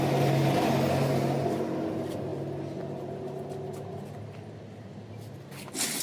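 A motor vehicle's engine passing by: it swells to its loudest about a second in, then fades away over the next few seconds. A short burst of noise comes near the end.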